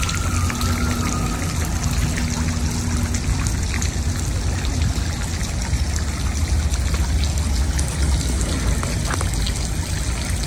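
Small garden fountains splashing and trickling steadily into a shallow ornamental pond.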